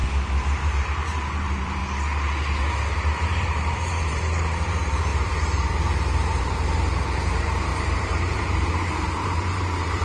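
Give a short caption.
Steady highway traffic noise: tyres and engines of cars and trucks passing on a multi-lane toll road.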